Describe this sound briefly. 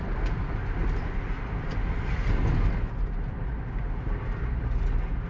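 Steady engine and road noise inside the cabin of a moving car: a constant low rumble with a few short knocks along the way.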